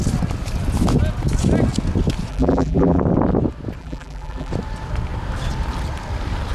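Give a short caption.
Ice skate blades scraping and gliding over snow-covered natural ice, with wind rumbling on the microphone.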